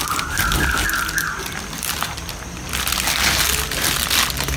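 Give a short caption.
A long knife cutting down through a large jackfruit's rind and fibrous flesh as it rests on a plastic sheet.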